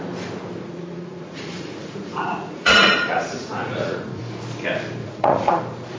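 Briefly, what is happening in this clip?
Microwave oven being worked and opened.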